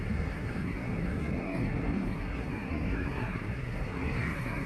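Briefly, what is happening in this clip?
City street traffic: cars and other motor vehicles passing, a steady rush of engine and tyre noise.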